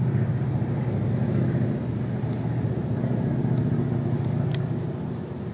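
A desk globe spinning, giving a steady low rumbling whir that starts suddenly and eases off slightly near the end.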